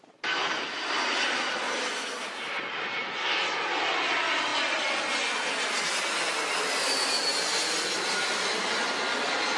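Twin-engine jet airliner flying low overhead on final approach with its landing gear down: the steady rush of its jet engines, starting suddenly about half a second in.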